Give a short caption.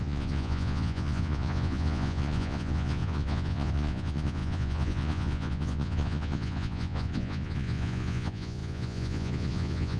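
Many paintball markers firing at once, a dense, irregular crackle of overlapping pops over a steady low rumble.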